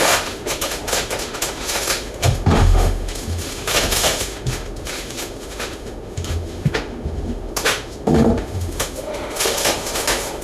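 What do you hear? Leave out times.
Gloved hands handling baseball trading cards, with irregular clicks and rustles as cards are slid and flipped against each other and foil pack wrappers crinkle.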